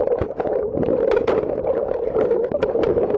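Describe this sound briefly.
Muffled underwater sound picked up by a submerged camera: a steady hum with frequent sharp clicks and crackles throughout.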